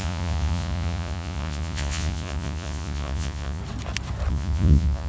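Hoofbeats of a horse moving on arena sand: soft, uneven thuds and scattered light clicks, with a few stronger thuds about four and a half seconds in, over a steady low rumble.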